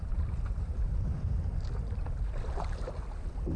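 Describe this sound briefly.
Wind buffeting the microphone of a kayak-mounted action camera as a low steady rumble, with small waves slapping and splashing against the kayak hull in scattered short bursts.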